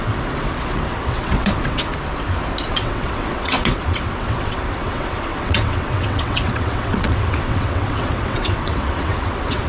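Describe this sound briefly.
Metal spoons and forks clicking and scraping against plates as two people eat, in irregular sharp clinks. A low hum comes and goes underneath.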